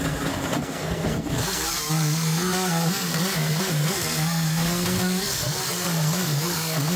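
Chainsaw engine running, its note wobbling up and down over and over from about a second in, with a steadier stretch in the middle.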